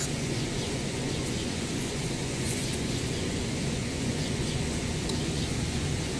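Steady background hum, with a few faint short scratches of a knife blade scraping bark off a mango branch.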